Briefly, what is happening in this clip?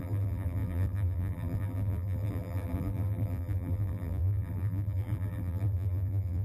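Loud, steady low rumble of a bicycle riding through city traffic, picked up by a seat-post-mounted GoPro Hero 2: road vibration and wind on the camera housing, with motor traffic running underneath.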